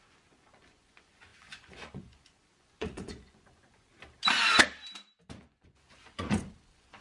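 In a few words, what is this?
nail gun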